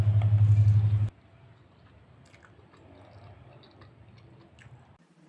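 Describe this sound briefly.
Close-miked chewing of soft chocolate bread with the mouth closed, heard as small wet clicks and squelches.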